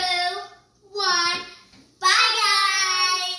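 Children singing in high voices: two short notes, then one long held note of about a second and a half.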